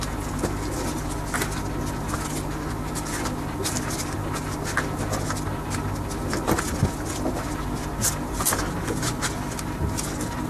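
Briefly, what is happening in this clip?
Hand-stitching leather: faint scattered taps, clicks and rubbing as a needle and thread are worked through a sheath held in a vise.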